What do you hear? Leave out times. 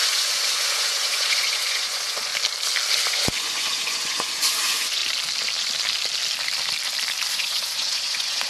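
Pieces of snakehead fish frying in hot mustard oil in an aluminium kadai.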